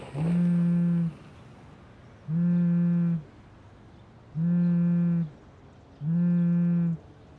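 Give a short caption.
A mobile phone's vibrate alert buzzing in a regular pattern.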